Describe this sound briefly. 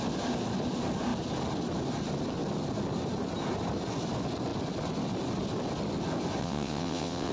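Loud steady running noise of an express passenger train moving at speed, wheels on rails and rushing air heard from a coach window, with wind buffeting the microphone.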